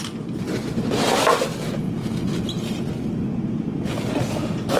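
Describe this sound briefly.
Cardboard shipping box being handled and its flaps pulled open, giving a run of short scraping, rustling bursts.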